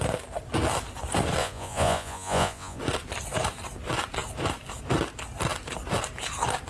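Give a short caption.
Close-up biting and chewing of blocks of powdery foam ice: a dense run of short crunches.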